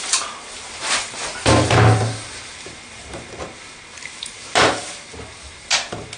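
Hard plastic clunks and knocks as the lid and body of a small plastic toy washing machine are handled, several sharp knocks, the loudest about one and a half seconds in.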